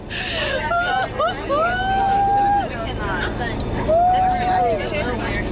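Young women's voices inside a moving coach bus: chatter with two long, high held vocal notes, over the bus's steady low rumble.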